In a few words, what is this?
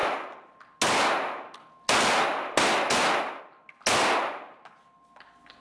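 pistol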